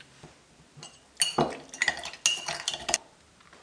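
Metal spoon knocking and clinking against the inside of a ceramic mug of cooked tapioca pearls: a quick run of clinks in the middle, with a short ring after each.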